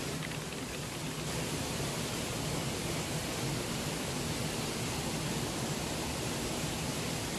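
Steady, even rush of a river and waterfall nearby.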